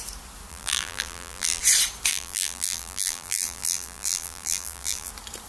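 The aluminium tail cap of a Sofirn C8F flashlight is being screwed onto the body. The threads make a run of short scraping rasps, about three a second, with a couple of handling clicks before them.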